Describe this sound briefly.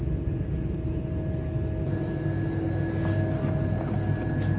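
Plastic-and-cardboard Hot Wheels blister packs clicking and rattling irregularly as they are flipped through on metal display hooks. Under them are a low rumble and a faint steady hum.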